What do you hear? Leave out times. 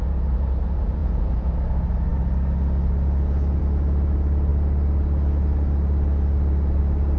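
1954 VW Beetle's 36 hp air-cooled flat-four engine running steadily while the car drives along, a deep, even drone that hardly changes.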